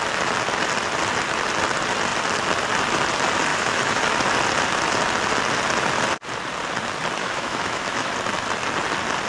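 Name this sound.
rain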